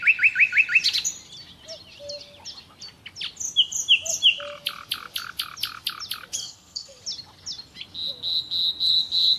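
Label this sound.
bird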